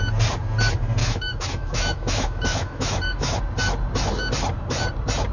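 Tractor-trailer air-brake system being drained by pumping the brake pedal: a rapid, even run of sharp air hisses from the brake valve exhausting, about three a second. Over it the low-air-pressure warning beeps steadily about twice a second, because system pressure is below 60 PSI.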